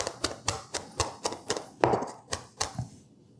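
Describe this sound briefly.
Kitchen knife chopping garlic into a fine mince on a plastic cutting board.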